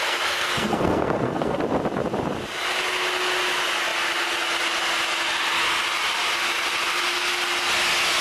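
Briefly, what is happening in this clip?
The RC Boeing 767-300F's 70 mm 12-blade electric ducted fans running steadily: one steady whining tone over a loud rush of air.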